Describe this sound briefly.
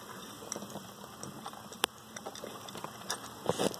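Land hermit crabs scrabbling around a seashell food dish.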